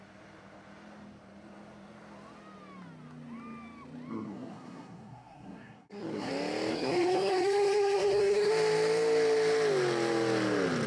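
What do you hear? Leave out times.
Mud-bog trucks' engines running and revving as they churn through a mud pit, in three cuts. First comes a steady engine drone for about half the time.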